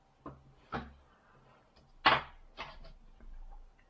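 Small hand-handling clicks and knocks of a mobile phone's plastic parts and small tools on a work mat, several short taps with the loudest a little over two seconds in.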